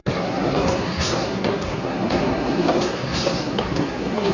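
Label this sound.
gas engine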